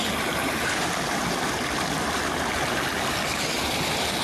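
Steady rush of river current churning through a short stretch of white water over rocks.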